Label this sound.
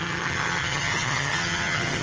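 motorcycle engine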